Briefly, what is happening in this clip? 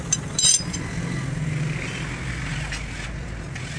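Steady low mechanical hum, like a running engine, with a few sharp clicks scattered through it.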